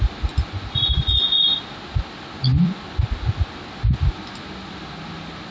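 Scattered soft, low thumps and knocks, a dozen or so in the first four and a half seconds, over faint steady hiss.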